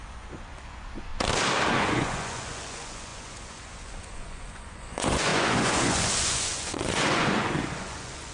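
Pyroland Butterfly Blues fan-shaped firework cake firing: it starts about a second in with a sudden volley of shots that trails off into a long crackling hiss, then fresh volleys come about four and a half and six and a half seconds in.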